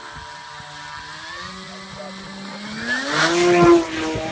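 RC model airplane's motor and propeller whining steadily at low throttle, then rising smoothly in pitch for about a second near the end as the throttle is opened. A sharp knock comes right at the very end.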